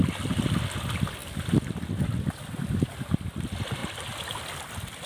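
Wind buffeting the microphone in uneven low gusts, over a faint steady hiss.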